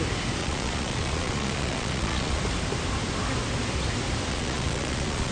Recorded whilst cycling in the Spreewald in the last days of August. Leipe is a quiet holiday village surrounded by forest, canals. Older people walk past. The starlings chatter, at one point they go silent but resume again. Then they suddenly leave in a purr of wings. It is windy. Occasionally acorns fall.
Brandenburg, Deutschland